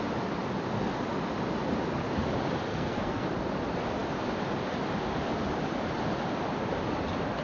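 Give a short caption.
Steady rush of flowing stream water, an even hiss with no break.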